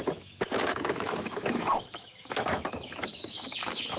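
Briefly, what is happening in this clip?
Birds chirping.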